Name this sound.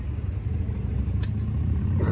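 crow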